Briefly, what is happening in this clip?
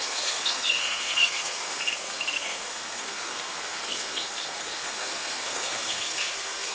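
Outdoor birdsong: several birds chirping and trilling over a steady rushing hiss of background noise.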